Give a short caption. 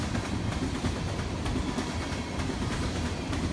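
Coal train of steel hopper cars rolling past on the near track: the wheels run on the rails with a steady, unbroken rumble and rattle.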